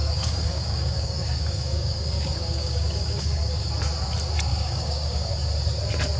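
Steady high-pitched drone of a forest insect chorus, over a low steady hum, with a few faint clicks.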